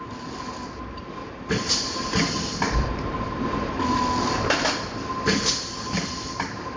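Automatic sachet filling and packing machine running: a steady mechanical whirr with a thin steady tone, and repeated sharp clacks of its sealing and cutting jaws, roughly once or twice a second, louder from about one and a half seconds in.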